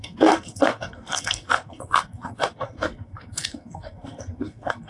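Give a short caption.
Close-miked eating.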